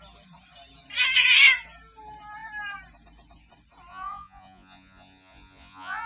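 Domestic cat yowling defensively, with a loud hiss about a second in followed by three short, falling yowls.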